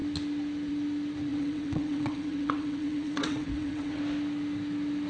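A few light clicks and taps as cooking oil is poured from a bottle into an aluminium cake pan, over a steady low hum.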